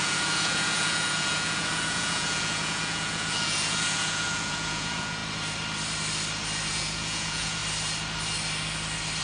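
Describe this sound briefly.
John Deere 316 garden tractor's engine running under load as it pulls a moldboard plow through sod, with a steady whine.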